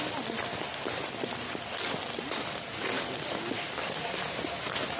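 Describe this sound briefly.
Footsteps walking along a path of wooden sleepers and gravel.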